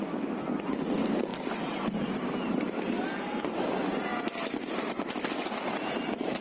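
Fireworks and firecrackers going off all across a city at once: a continuous crackle with many sharp bangs, some close together a little after the middle. A few whistles glide up and down in pitch.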